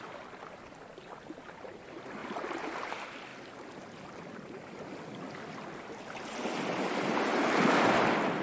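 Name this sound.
sea waves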